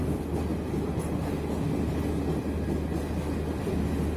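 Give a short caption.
Passenger train's ICF coaches rolling past at close range: a steady rumble and wheel clatter.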